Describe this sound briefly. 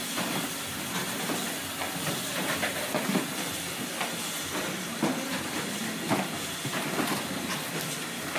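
Hang 150-08 automatic double-head ring-binder riveting line running: a steady hiss over a clatter of small knocks and clicks.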